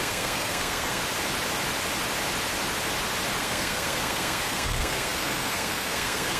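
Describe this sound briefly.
White-noise static from a Hauppauge HVR-955Q analog TV tuner's audio on a weak channel with no sound carrier.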